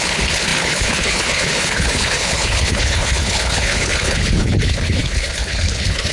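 Shallow spring-fed stream trickling over rocks, a steady hiss of running water, with a low rumble underneath that swells about four and a half seconds in.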